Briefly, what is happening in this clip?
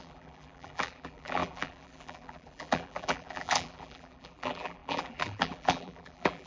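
Irregular plastic clicks and knocks as the front cover of a National wall-mounted ventilation fan is fitted back over the propeller and pressed into place.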